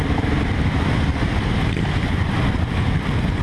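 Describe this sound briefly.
BMW F800GS parallel-twin engine running steadily under a slow group ride, heard from the bike itself, with other motorcycles around it.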